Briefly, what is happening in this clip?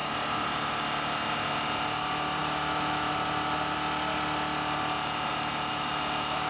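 Steady drone of an engine-driven machine running at constant speed.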